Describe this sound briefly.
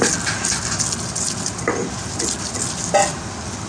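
Stone roller of a sil batta dragged again and again over minced beef on the flat grinding stone: a steady run of short scraping strokes, with a few sharper clicks of stone now and then.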